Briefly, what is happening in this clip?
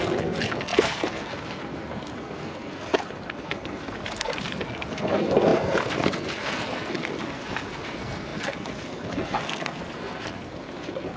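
Wind buffeting the microphone and water lapping against a small boat drifting without its engine, swelling in three gusts. A few sharp knocks.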